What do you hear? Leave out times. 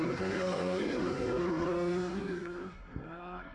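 Honda Pilot buggy with a Ski-Doo 670 two-stroke snowmobile engine swap revving up and down as it is driven through mud.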